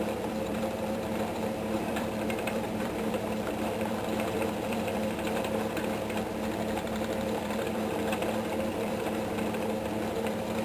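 Small electric spinning wheel running steadily, a motor hum, as it twists silk and alpaca strands into plied yarn. Faint clicking sounds behind it.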